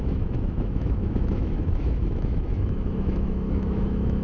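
Honda CRF1000L Africa Twin's parallel-twin engine running at steady cruising speed, mixed with wind rushing over the microphone; a steady engine tone comes through more clearly about three seconds in.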